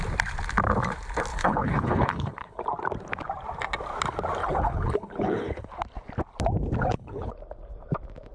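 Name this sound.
underwater water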